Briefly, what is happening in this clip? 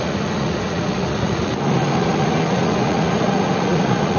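Heavy diesel hydraulic construction machinery running steadily and loudly, with a whine that drifts up and down in pitch.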